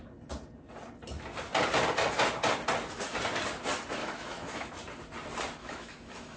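Kitchen handling noises: a run of light clattering and rustling as packages and containers are handled on the counter, busiest about one and a half to two and a half seconds in.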